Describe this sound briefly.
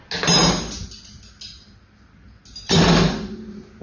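Dishes and cutlery clattering as a dishwasher is loaded: four separate short clinks and knocks.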